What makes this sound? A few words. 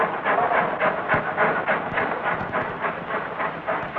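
steam locomotive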